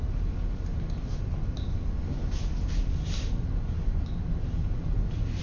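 Steady low rumble of classroom room noise, with a few brief soft hissy scrapes, the strongest about three seconds in and just before the end.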